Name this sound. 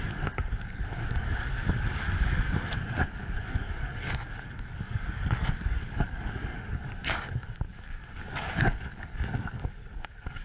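skiing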